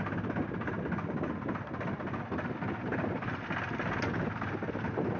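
New Holland tractor's diesel engine running steadily as the tractor drives along towing a loaded trailer, with wind buffeting the microphone.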